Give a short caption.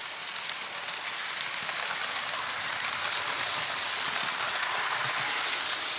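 Train running on rails.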